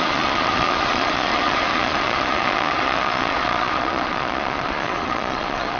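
Freight train of tank wagons rolling away on the rails: a steady rumbling wheel noise with a continuous high tone over it, slowly fading.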